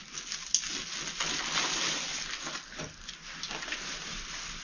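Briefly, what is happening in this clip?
White woven plastic sacks rustling and crinkling as they are unfolded and spread out on the floor, with scattered small clicks and handling knocks.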